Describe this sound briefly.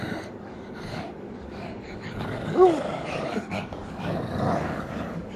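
Pugs growling in play and breathing noisily as they mouth and tug a rubber ball toy.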